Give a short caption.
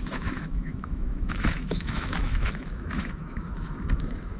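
Footsteps and rustling on the forest floor, with occasional sharp snaps.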